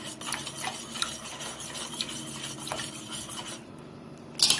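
A metal spoon whisks spinach and cucumber juice in a steel bowl, scraping and clinking against the sides as black salt is stirred in to dissolve. The stirring lulls briefly near the end, then comes a louder clatter.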